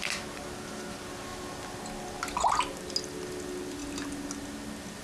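Brief splashing and dripping of water as a flat brush is dipped and worked in a water pot, about two seconds in, after a couple of light clicks near the start, over a faint steady hum.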